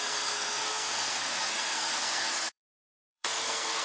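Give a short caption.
Electric drill running steadily with a motor whine, its bit boring into plywood.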